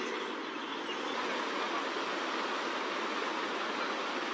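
Steady, even rushing noise of storm ambience: wind and flowing floodwater, with no distinct events.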